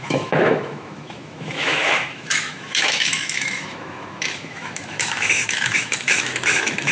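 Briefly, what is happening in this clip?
Aerosol spray paint cans being shaken.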